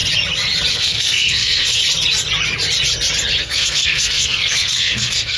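A flock of budgerigars chattering, many small chirps and warbles overlapping in a continuous mass.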